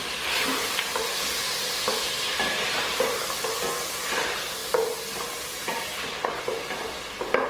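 Mutton pieces with ginger-garlic paste sizzling in hot oil in a stainless steel pot while being sautéed (bhuna), stirred with a wooden spoon that knocks now and then against the pot. The sizzle eases a little near the end.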